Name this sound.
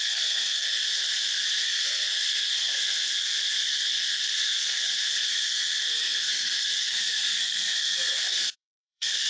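insects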